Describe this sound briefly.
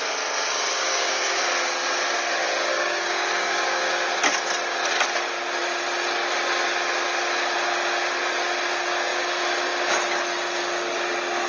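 Bobcat S130 skid-steer loader's diesel engine running under load as the machine levers itself up on its bucket and climbs into a dump truck bed.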